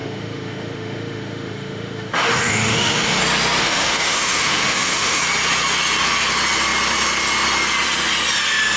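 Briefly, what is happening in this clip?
A steady engine hum.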